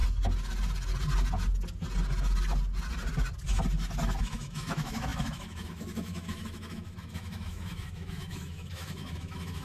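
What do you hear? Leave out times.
Hand wire brush scrubbing the rusty, penetrant-soaked threads of exhaust flange bolts: harsh, irregular scraping strokes.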